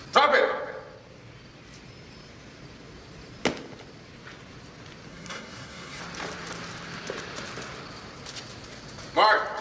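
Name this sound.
shouting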